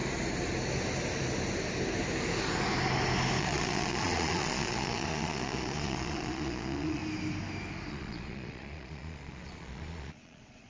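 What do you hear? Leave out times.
Diesel garbage truck engine running close by.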